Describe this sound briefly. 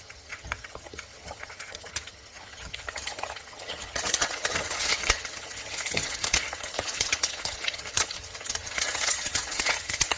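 Apple turon (apple-filled spring rolls) frying in shallow oil and caramelised sugar in a pan, sizzling with a steady hiss full of sharp crackles and clicks.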